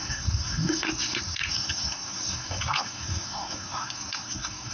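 A few scattered sharp clicks and taps over a faint background, the sharpest about a second in and another just past four seconds.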